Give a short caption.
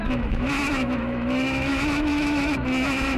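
Peugeot 306 Maxi rally car's naturally aspirated four-cylinder engine at high revs under hard acceleration, heard from inside the cabin.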